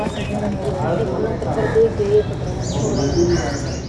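Ambient outdoor sound with faint chatter of people in the background and birds chirping. Near the end comes a quick run of high, falling chirps, several a second.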